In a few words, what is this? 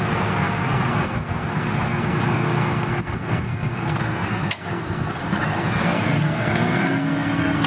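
tractor engine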